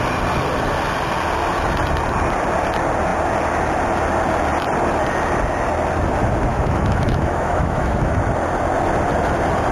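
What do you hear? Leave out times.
Wind rushing over the action camera's microphone while a scooter is ridden fast, with the scooter's engine and road noise running underneath. The level swells and eases a few times as speed changes.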